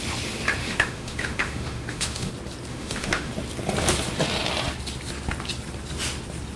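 Pocket beagle puppies' paws pattering and clicking on a hardwood floor as they scamper about, faint, with scattered light taps and brief rustles.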